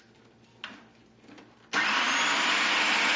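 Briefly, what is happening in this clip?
Plastic clicks as the food processor's bowl and lid are twisted into place.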